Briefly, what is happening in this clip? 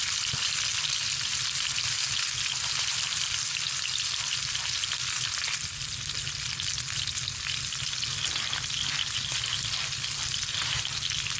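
Deer steak sizzling in hot oil in a frying pan on a wood stove.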